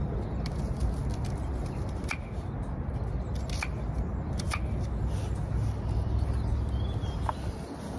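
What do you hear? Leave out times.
About a dozen sharp, irregular clicks over a steady low rumble.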